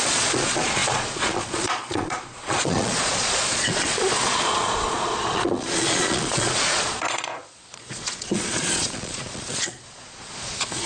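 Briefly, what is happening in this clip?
Wooden pieces handled on a wooden workbench: irregular knocks and clunks of wood on wood, with rubbing and scraping in between.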